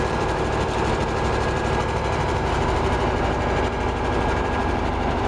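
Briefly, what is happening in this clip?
Large engine-generator set running steadily on biogas, a constant even engine hum.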